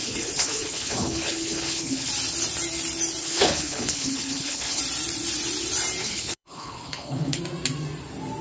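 Shredded vegetables (cabbage, carrot, beans, onion) sizzling in hot oil in a kadai while a metal spatula stirs and scrapes through them. About two-thirds of the way through, the sound cuts out abruptly and returns quieter, with a few light taps of the spatula on the pan.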